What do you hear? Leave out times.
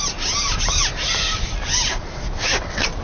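Close handling noise.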